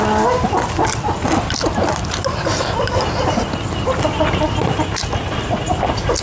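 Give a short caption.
Chickens clucking faintly.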